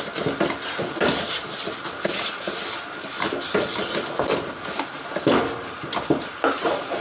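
Wooden spoon stirring and pressing stiff ugali dough in a metal pot, with irregular knocks and scrapes against the pot, a few of them sharp and a quick run of them near the end. A steady high hiss runs underneath.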